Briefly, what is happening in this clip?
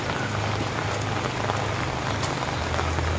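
Steady rain falling on an open umbrella overhead, a dense even hiss studded with many small drop ticks.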